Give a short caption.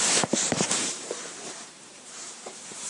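A handheld phone being moved about close to its microphone, with scattered clicks and rubbing.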